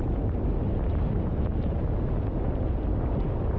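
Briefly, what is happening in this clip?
Car driving on a wet road: a steady rumble of engine, tyres and wind noise, with tyres hissing on the wet tarmac.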